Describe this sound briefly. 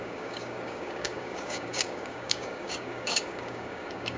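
A blade peeling the skin off a cucumber on a plastic cutting board: irregular short scrapes and clicks.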